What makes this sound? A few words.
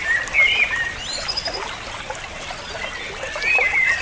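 bird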